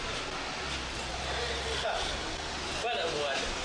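Short voice sounds from men over a steady low background rumble, with a man's brief laugh, a quick run of short repeated voice sounds, near the end.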